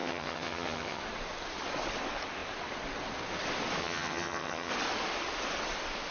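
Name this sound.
ocean waves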